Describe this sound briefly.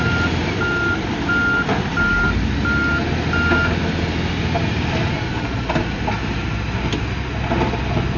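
Diesel engine of a wheel loader working.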